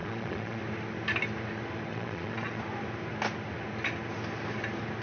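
Steady electrical hum with a few sharp, irregularly spaced clicks and light clinks.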